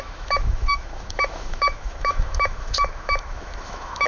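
Golden Mask Coin Killer metal detector with a Spider 9-inch coil sounding short beeps of one pitch, about two a second, as the coil is swept over a thick piece of aluminium grill tray buried 5 cm deep.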